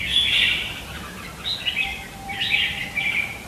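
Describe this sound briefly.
Red-whiskered bulbuls singing short, chirpy phrases again and again.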